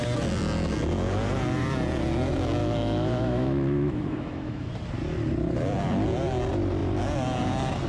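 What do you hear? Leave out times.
Racing ATV engine heard close from on board at full race pace, its pitch rising and falling again and again as the throttle is opened and closed and gears change through the turns.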